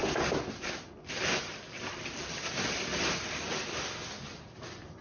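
Clear plastic packaging bag crinkling and rustling as it is pulled open and off a new cordless drill, in uneven bursts that fade toward the end.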